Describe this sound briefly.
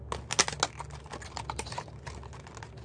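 Hands handling a power bank and its clear plastic packaging tray: scattered light clicks and taps.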